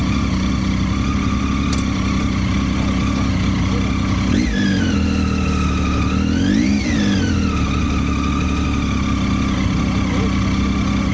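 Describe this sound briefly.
Vehicle engine running steadily during a ride.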